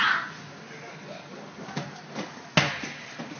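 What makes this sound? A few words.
knock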